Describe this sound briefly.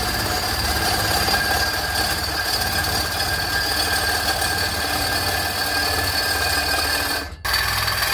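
Cordless reciprocating saw cutting through a steel exhaust pipe, running steadily.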